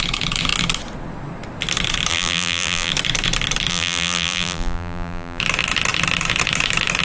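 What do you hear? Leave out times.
Fast typing on a Klippe T R4 mechanical keyboard with Mauve switches, an aluminium plate and GMK Botanical keycaps: a dense stream of keystroke clacks. It comes in three short stretches broken by brief pauses.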